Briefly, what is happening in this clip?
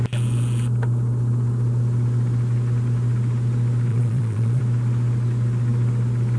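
A steady low hum, unchanging in pitch and level.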